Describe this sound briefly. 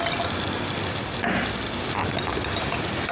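Paintbrush stirred and tapped in a glass jar of rinse water: quick light clicks of the brush against the glass over a wet, crackly swishing.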